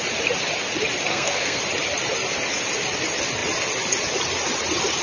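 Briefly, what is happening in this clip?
Shallow, rocky stream flowing over stones, a steady rush of water, with a few short high chirps over it.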